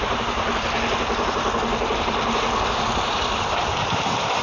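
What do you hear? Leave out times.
BR Standard Class 9F 2-10-0 steam locomotive passing with a train, growing louder as it approaches.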